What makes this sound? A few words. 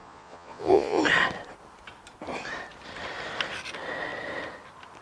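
breathing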